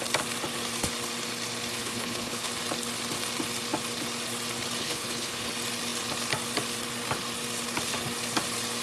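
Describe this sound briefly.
Chopped meat and onions sizzling in a frying pan while a wooden spatula stirs them, with frequent light scrapes and taps of the spatula against the pan. A steady hum runs underneath.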